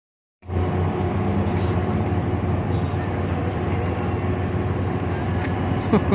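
Small motorboat's engine running steadily as the boat approaches. The sound cuts in suddenly about half a second in, and a few brief higher sounds come near the end.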